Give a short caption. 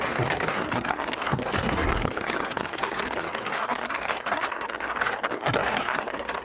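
Wind rushing over the microphone and road noise from riding a personal electric vehicle.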